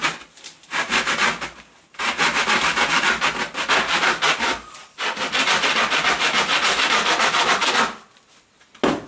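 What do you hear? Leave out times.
Hand saw cutting through the edge of a round tank bottom.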